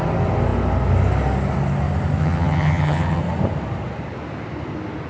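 Road traffic: a motor vehicle's engine rumble passing close, loudest for the first three seconds and then fading away.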